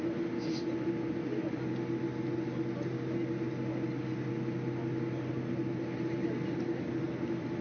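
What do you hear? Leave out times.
Steady cabin hum of a Boeing 787-8 taxiing, with several constant low tones running through it.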